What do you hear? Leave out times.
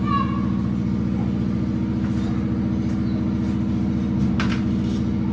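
A steady low mechanical hum with a faint sizzle of bhajias (battered potato slices) frying in a pot of hot oil.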